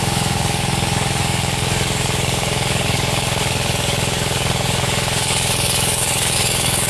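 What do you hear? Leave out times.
A motor runs steadily with an even low hum.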